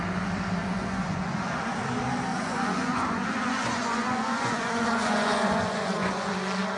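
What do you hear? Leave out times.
Several rallycross race car engines revving together.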